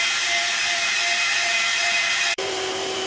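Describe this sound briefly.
Handheld electric rotary brush machine scrubbing sofa upholstery: a steady motor whine over the brush rubbing on the fabric.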